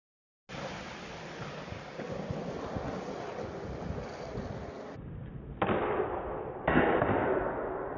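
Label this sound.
skateboard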